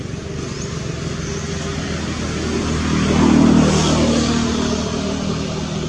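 A motor vehicle passing by, its engine hum swelling to a peak about three and a half seconds in and then fading.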